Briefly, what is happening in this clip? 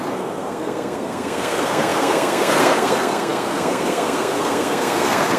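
Sea waves washing and surging, with wind buffeting the microphone.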